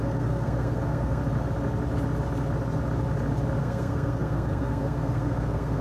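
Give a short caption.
A faint, steady mechanical hum of a running motor, with a few faint light ticks.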